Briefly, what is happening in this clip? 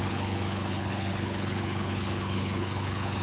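Sonalika DI 750 III tractor's diesel engine running loud and steady at full throttle, labouring under a heavy load as it drags two disc harrows with its rear wheels spinning.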